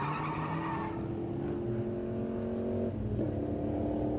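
Muscle car accelerating hard down a drag strip: a tire squeal fades out in the first second while the engine pulls, its pitch climbing steadily. About three seconds in the pitch drops at an upshift and then climbs again.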